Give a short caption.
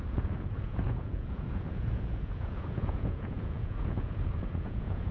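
Wind buffeting the microphone of a moving camera.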